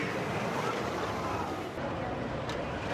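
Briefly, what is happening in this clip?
Millennium Force steel roller coaster train rolling past along its track, a steady rushing rumble with faint riders' voices.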